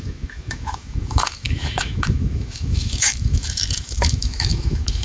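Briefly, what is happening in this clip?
Small metal percussion-cap tin being handled and worked open, giving scattered light clicks, taps and scrapes, with wind rumbling on the microphone underneath.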